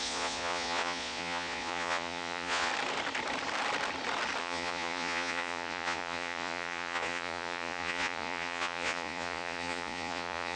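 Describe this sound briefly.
Steady hiss of tyres and passing traffic on a wet road, heard from a camera on a moving bicycle in the rain.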